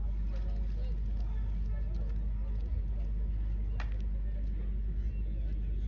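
Stadium background: faint talk of nearby spectators over a steady low rumble, with one sharp click about three and a half seconds in.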